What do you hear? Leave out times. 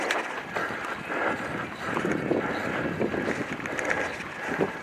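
Mountain bike rolling along a dirt forest trail: a continuous rumble of tyres and wind on the microphone, with irregular knocks and rattles from bumps.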